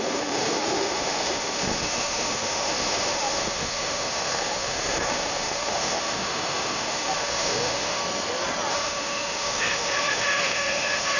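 Angle grinder running steadily with a constant whine, grinding down fresh tack welds on a steel tulip-bulb auger; it stops at the end.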